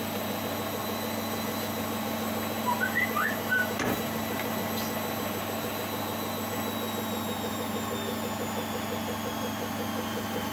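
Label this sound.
blender jug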